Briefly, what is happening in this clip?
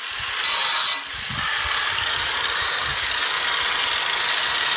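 Handheld angle grinder sharpening the steel cutting edge of a lawnmower blade clamped in a vise: a steady high whine under a hissing rasp of the disc on metal.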